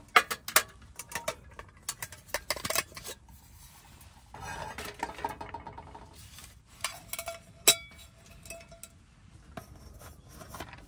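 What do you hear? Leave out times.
Metal cookware and utensils being handled and set down: repeated clinks and knocks.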